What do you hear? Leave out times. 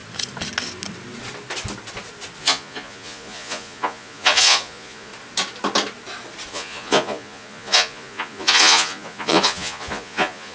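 Metal clinks, clicks and knocks of tools and parts being handled while an opened Brother PR-620 embroidery machine is put back together.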